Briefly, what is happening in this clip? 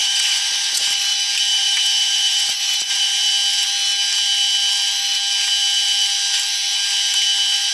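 A few faint taps of handling.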